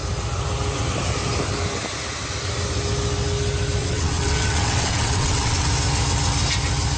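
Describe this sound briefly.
Supercharged Chevy C10 short-bed pickup's engine running steadily, heard from outside the truck.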